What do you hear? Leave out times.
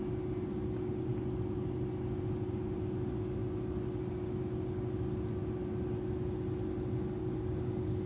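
Steady machine hum, one held tone over a low rumbling drone, with a few faint high ticks now and then.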